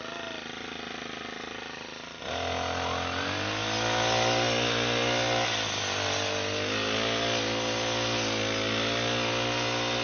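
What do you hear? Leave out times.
Four-stroke backpack brush cutter with a round metal blade. After a quieter start.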